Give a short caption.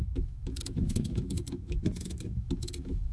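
Socket ratchet clicking in repeated runs as the seat's mounting bolts are run down into the floor.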